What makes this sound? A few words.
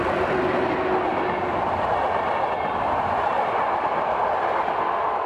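passenger train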